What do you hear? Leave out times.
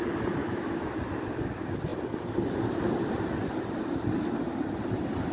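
Sea surf washing onto the shore in a steady wash of noise that swells now and then, with wind buffeting the microphone.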